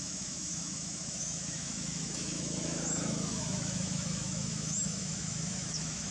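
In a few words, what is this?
vehicle engine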